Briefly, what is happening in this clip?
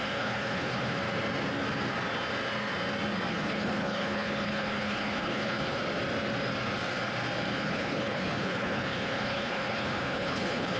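FPEC vacuum paddle blender running on a test run: its electric drive motor and chain drive give a steady mechanical whir with several held tones.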